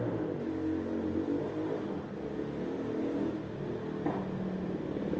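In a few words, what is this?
vehicle engine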